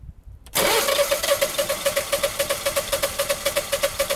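Electric starter cranking a Generac Guardian 17 kW generator's 992 cc V-twin engine from cold, starting about half a second in: a loud, rapid pulsing with a steady whine that runs for about four seconds.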